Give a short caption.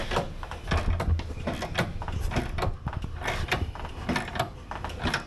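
Scattered clicks and metallic clanks of hand tools working on a 2008 Honda Gold Wing's rear wheel and exhaust hardware, taken apart for a rear tire change, over a steady low hum.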